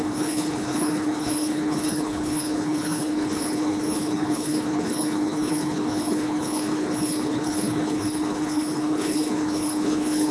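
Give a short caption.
Steady hum of the testing machine loading a carbon-textile reinforced geopolymer panel in four-point bending, with a regular high-pitched chirping pulse repeating through it. No cracking events are heard.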